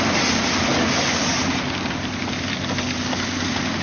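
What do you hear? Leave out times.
Hose spray nozzle hissing hard against the concrete-caked steel inside a concrete mixer truck's drum and hopper, over the truck's diesel engine idling steadily.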